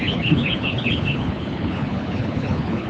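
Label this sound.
outdoor ambience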